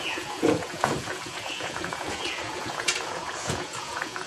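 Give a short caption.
Fried fish-roe fritters being dropped one at a time into simmering curry gravy, making irregular soft plops and splashes over the gravy's low bubbling.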